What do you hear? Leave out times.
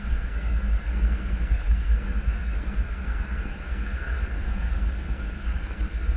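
Wind buffeting the microphone of a moving camera: an uneven low rumble throughout, with a faint steady hiss above it.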